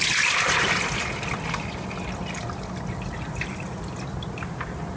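Water poured from a plastic bucket into a chickens' water dish: a splashing pour in the first second or so, then it tails off to faint dribbling with a few small knocks.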